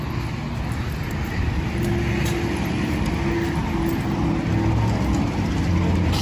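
A motor vehicle's engine running nearby, a low hum that grows louder over the seconds, with a single sharp click near the end.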